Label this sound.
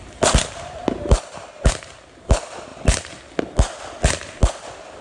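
firework cake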